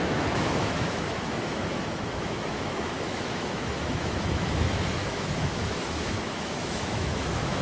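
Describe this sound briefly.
Sea waves breaking and washing up a pebble beach.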